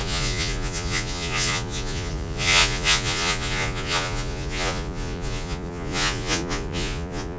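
Foil wrapper of a 2018 Topps Stadium Club baseball card pack crinkling and tearing as it is ripped open by hand, in a run of sharp rustles, loudest a little over two seconds in.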